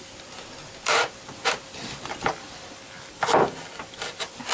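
A drinking glass pressed down through zucchini rings onto a plastic cutting board, with the rings handled between presses: a few separate short knocks and taps, the loudest about three and a half seconds in and a quick double knock near the end.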